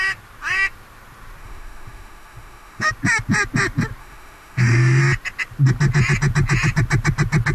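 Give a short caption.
Haydel's H2 Cajun Cutter double-reed acrylic mallard duck call blown in a calling sequence. It starts with a string of quacks.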